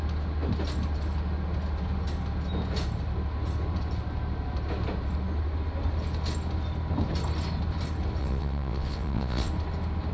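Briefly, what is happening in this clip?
Isumi 350-series diesel railcar running along the line: a steady low diesel engine hum under rolling noise, with irregular clicks and knocks from the wheels on the track.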